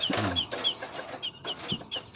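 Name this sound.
rooster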